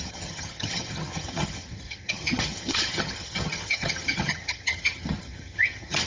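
Mules' hooves moving through mud and leaf litter, heard as scattered faint knocks and clicks that grow busier partway through. A short rising chirp comes near the end.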